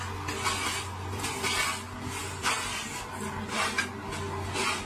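A lawnmower running steadily while held up on top of a hedge, its blades cutting into the branches with repeated rough bursts of noise every half second or so.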